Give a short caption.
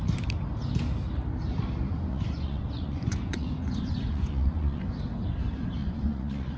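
Cat crunching dry kibble, with a handful of sharp crunches, over birds chirping and a steady low outdoor rumble.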